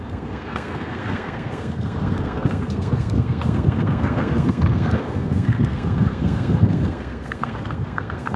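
Mountain bike riding down a dirt trail: tyres rolling over the ground with the bike rattling and knocking over bumps, and wind buffeting the microphone.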